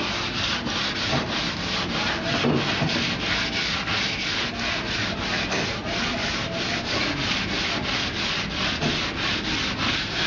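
Rhythmic rubbing strokes of a hand tool scraping back and forth on a concrete surface, about three strokes a second, steady throughout.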